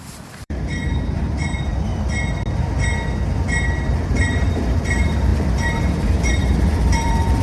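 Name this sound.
freight train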